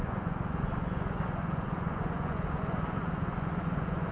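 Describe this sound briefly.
Engine of a moving two-wheeler running steadily, with wind and road noise on the microphone.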